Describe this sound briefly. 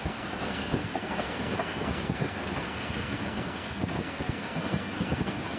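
Passenger train running at speed, heard from inside a carriage: a steady rumble of wheels on rail, with frequent irregular knocks as the wheels pass over the track.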